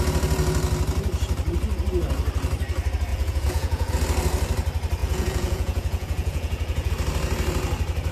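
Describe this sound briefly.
Yamaha NMAX 125 scooter's single-cylinder four-stroke engine idling with a fast, even low pulsing.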